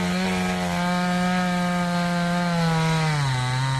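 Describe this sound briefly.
Petrol chainsaw running at high revs and cutting into a standing tree trunk, its engine pitch sagging again and again as the chain bogs in the wood and recovering as it clears.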